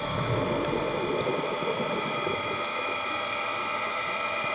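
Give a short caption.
Underwater ambience picked up by a camera in its housing: a steady mechanical hum of several held tones.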